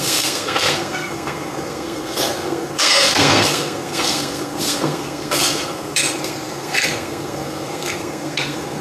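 Kitchen clatter: scattered sharp knocks and clacks, about one a second, with two loud ones close together a little before the middle.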